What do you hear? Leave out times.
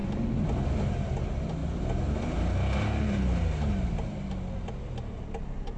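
Kia Morning's three-cylinder engine idling, heard inside the cabin.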